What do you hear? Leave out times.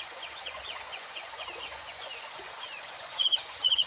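White-rumped shama singing over the steady rush of a shallow stream.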